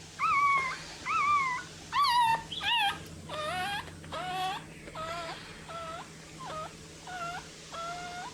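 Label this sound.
puppy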